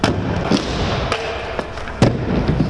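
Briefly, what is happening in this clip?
Stunt scooter wheels rolling over skatepark ramps, broken by several sharp knocks and thuds as the deck lands after spins.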